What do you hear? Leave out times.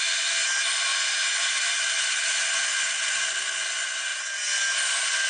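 Milling machine spindle running while a twist drill bores an undersize hole in a solid brass rod.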